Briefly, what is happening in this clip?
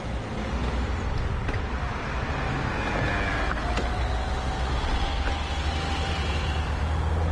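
Road traffic: cars driving past on the street beside the bike path, over a steady low rumble.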